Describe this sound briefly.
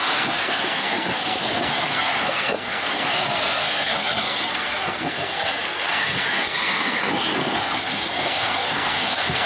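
Several radio-controlled race cars running together around a track, their motors making a loud, continuous high-pitched whine.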